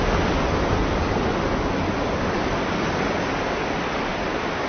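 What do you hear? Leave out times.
Sea surf breaking and washing against a rocky shore.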